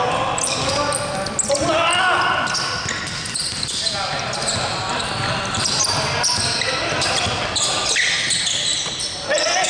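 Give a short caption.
Basketball game in a large gym: the ball bouncing on a wooden court, with indistinct voices of players calling out, all echoing in the hall.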